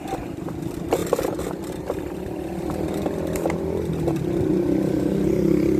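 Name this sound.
traffic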